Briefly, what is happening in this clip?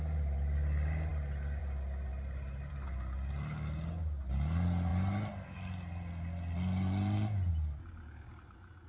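Mahindra CJ3B jeep engine running under load as the jeep is driven, its pitch climbing and falling back several times as it is revved and shifted.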